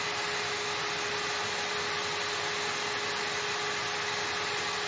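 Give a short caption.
Benchtop table saw's motor running steadily at full speed, spinning a disc of heavy paper fitted in place of the blade.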